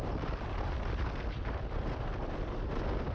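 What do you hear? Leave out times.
Wind buffeting the microphone on a moving Honda scooter, a loud steady rumble.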